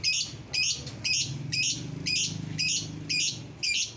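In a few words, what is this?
lovebird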